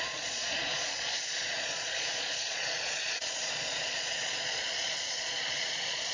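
AH-64D Apache helicopter's turbine running on the ground, a steady, loud whine and hiss, with a brief drop about halfway through.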